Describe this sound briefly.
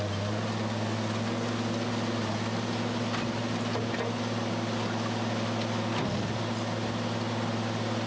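Mobile industrial shredder running steadily with a deep engine hum.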